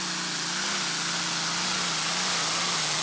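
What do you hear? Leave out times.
Supercharged engines of custom pulling tractors running flat out under load, the engine note wavering up and down as they pull.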